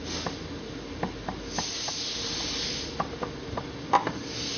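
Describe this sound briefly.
Flat-bladed screwdriver and hands prying and wiggling a snowmobile oil pump out of its tight fit in the oil tank: scattered small clicks and taps, with a few short spells of hiss.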